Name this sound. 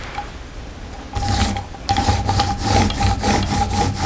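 paint roller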